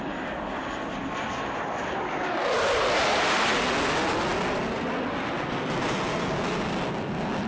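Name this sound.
fighter jet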